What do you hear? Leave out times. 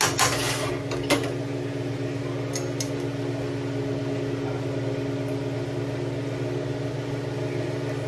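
Steady hum of a kitchen appliance's motor, with a few sharp clatters of pots and utensils.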